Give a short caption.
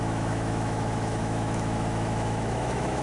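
Single-engine light airplane's piston engine and propeller running at high power, heard from inside the cockpit during the takeoff roll.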